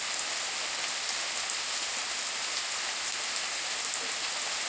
Soft rain falling in my garden.
night, rain, soft